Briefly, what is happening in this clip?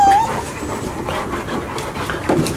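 Golden retriever puppies and an adult golden retriever play-fighting.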